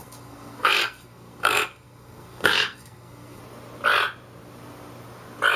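Toucan calling: five short harsh calls at irregular gaps of about a second, over a faint steady hum.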